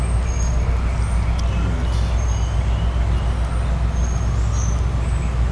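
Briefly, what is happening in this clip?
Birds chirping in short high notes scattered through, over a steady low rumble.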